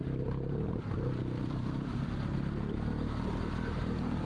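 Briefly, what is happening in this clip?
Honda ATV engine pulling hard through deep mud.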